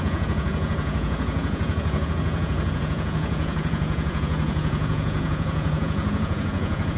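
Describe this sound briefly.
An engine running steadily at an even pace: a constant low hum under a steady rushing noise, with no change in speed.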